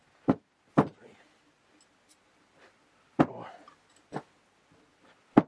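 Five sharp, unevenly spaced metallic clicks and knocks of hand tools working on the housing of a Volvo Penta S120 saildrive during disassembly.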